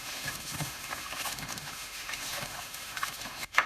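Tap water running into a plastic bowl of cut string beans, a hand swishing them to rinse them. Near the end the water stops and a few sharp knife chops on a wooden cutting board follow, slicing a red onion.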